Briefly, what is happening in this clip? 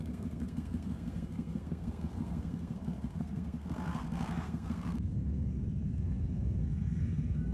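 ATV engines running and revving as quads work through mud.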